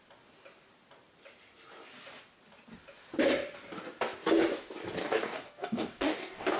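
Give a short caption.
Wet Quikrete mortar mix being stirred in a cut-off plastic milk jug with a hand tool, re-mixing after more water has been added to a mix that was too dry.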